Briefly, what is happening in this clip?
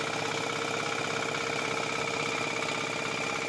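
Small fishing boat's engine running steadily under way, a fast, even pulsing drone that holds at one pace throughout.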